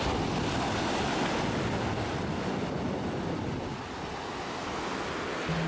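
Small surf waves breaking and washing up a sandy beach at the water's edge, a steady rushing wash with no pauses.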